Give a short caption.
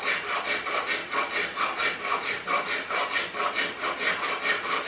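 Hand file rasping across the steel body of a shoulder plane in a steady rhythm of back-and-forth strokes, shaping the plane's mouth to its line.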